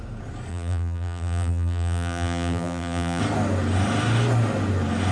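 Toyota Vigo Champ's 2.5-litre VN-turbo diesel engine being revved: it rises in pitch and gets louder from about two seconds in, then holds at the higher speed.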